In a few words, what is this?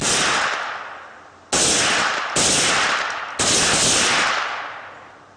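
gunshot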